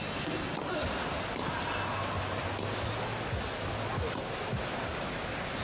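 Tennis ball struck by rackets in a serve and rally: five sharp pops, spaced about one to one and a half seconds apart, over a quiet steady background.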